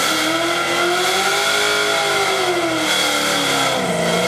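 Ford Mustang Cobra's V8 revving hard and held high for a burnout. The pitch climbs to a peak about two seconds in, sags briefly near the end, then rises again as the rear tyres start to smoke.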